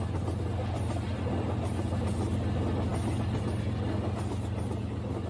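Battery-powered toy train running on plastic track: a steady electric-motor hum with rattling of the wheels and cars, a little louder in the middle as the train passes close.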